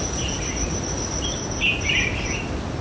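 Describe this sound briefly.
Bush ambience: an insect's steady high-pitched trill runs throughout.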